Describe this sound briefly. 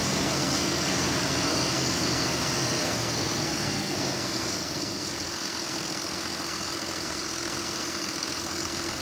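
2002 Gradall's Cummins ISB-190 turbocharged inline-six diesel engine idling.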